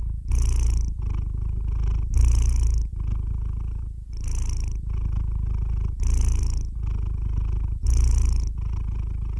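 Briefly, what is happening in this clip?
Sleeping calico cat purring steadily.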